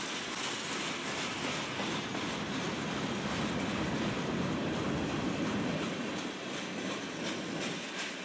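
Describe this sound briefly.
Freight cars of a passing CN manifest train rolling by.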